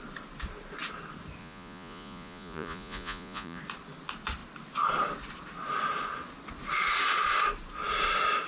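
Light clicks from handling a small plastic camera mount, then four short scraping strokes as a hand tool works the plastic; the third stroke is the loudest.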